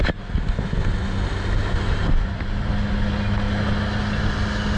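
A fishing boat's engine running steadily under way, with a steady hiss of wind and water. A few sharp knocks sound right at the start, and a single thump about two seconds in.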